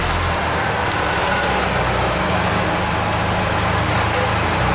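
Steady low drone of a running engine, fading away right at the end, with a single light click about four seconds in.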